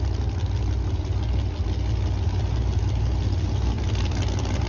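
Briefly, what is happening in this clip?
Drag race car engines idling loudly at the starting line, a steady low rumble.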